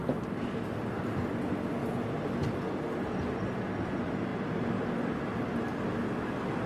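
Steady running noise of an Indian Railways express train: a continuous rumble with a few faint clicks.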